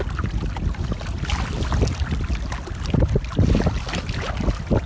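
Water splashing and sloshing as a fishing net is hauled through shallow water and lifted out, with wind rumbling on the microphone. The splashes grow louder and more frequent about three seconds in, as the net comes up.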